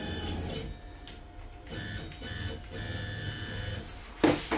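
Onefinity CNC stepper motors whining at a few steady pitches in short stretches as the machine is jogged to raise the Z axis. A couple of loud knocks come near the end.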